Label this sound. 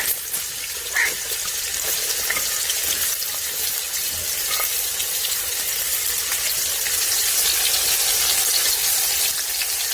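frying onions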